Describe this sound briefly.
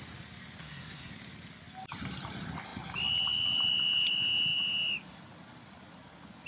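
Vintage Harley-Davidson motorcycles rumbling at low speed.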